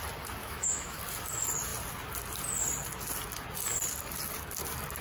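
A bare hand scraping and pushing loose, crumbly soil, a soft gritty rustle with small clicks of clods. A short high falling chirp repeats about once a second.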